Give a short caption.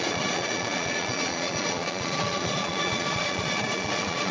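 A roughly 130-year-old generator running steadily at about 750 rpm under a light-bulb load, turned by its drive engine: a continuous mechanical run with a steady whine of several tones over it. Its brushes drag audibly because they are not seated correctly.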